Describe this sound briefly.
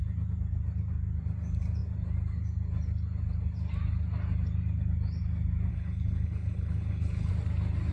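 Steady low rumble.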